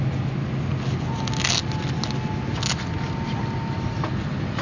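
Steady low hum of a parked airliner's cabin, with scattered clicks and a brief rustle of bags and clothing as passengers move about. A faint thin steady tone sounds for about two seconds partway through.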